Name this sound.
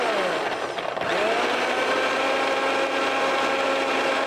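blender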